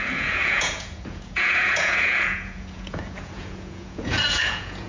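Necrophonic spirit-box app playing through a phone's speaker: several short bursts of hissing, garbled sound broken by brief pauses, the app's sweep through noise and sound fragments.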